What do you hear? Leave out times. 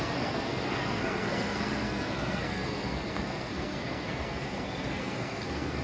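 New Flyer C40LF CNG transit bus pulling away and driving past, its engine running with a low hum that grows louder as it goes by, among the noise of other traffic.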